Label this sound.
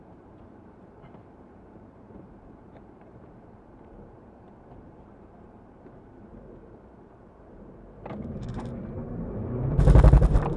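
car engine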